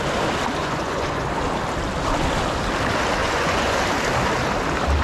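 Sea waves washing against a rocky shore, with steady wind noise on the microphone and a low gust about five seconds in.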